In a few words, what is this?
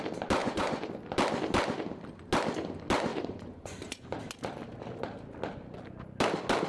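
gunshots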